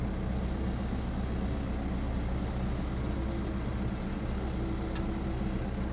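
Landini Powerfarm 95 tractor's diesel engine running steadily as the tractor drives forward, heard from inside the cab.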